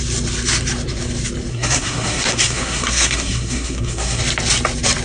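Paper pages of a handmade journal being handled, with a few light, scattered rustles and taps over a steady low hum.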